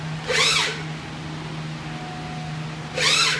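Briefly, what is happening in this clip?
Cement 3D printer running.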